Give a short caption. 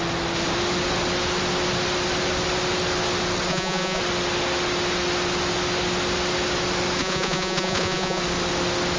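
Onboard a radio-controlled model airplane: the motor and propeller run with a steady hum over rushing air.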